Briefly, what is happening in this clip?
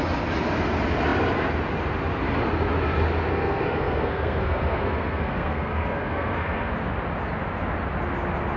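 Jet airliner passing low overhead.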